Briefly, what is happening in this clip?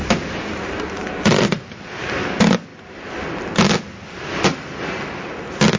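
Daytime aerial fireworks.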